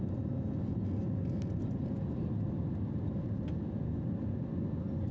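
Steady in-flight cabin noise of an Airbus A320neo shortly after takeoff: its Pratt & Whitney geared turbofan engines and the airflow make an even, deep rumble with a steady hum.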